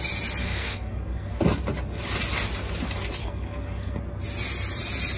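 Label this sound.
spray can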